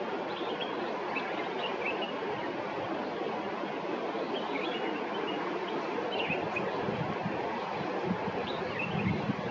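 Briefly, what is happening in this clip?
Waterfall rushing steadily, with birds chirping now and then over it.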